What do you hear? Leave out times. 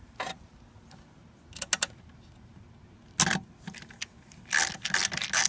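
Ratcheting screwdriver clicking as a screw is driven in an RV air conditioner's capacitor box: a few single clicks.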